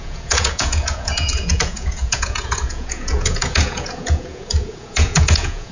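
Typing on a computer keyboard: irregular keystrokes at an uneven pace, with a louder stroke near the end.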